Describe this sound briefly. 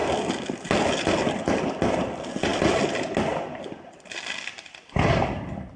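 Fireworks display.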